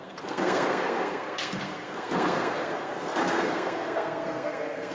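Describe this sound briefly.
Squash rally.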